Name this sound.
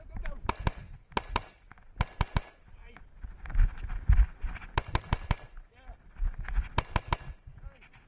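rifle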